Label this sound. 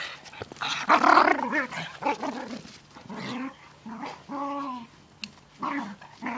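dog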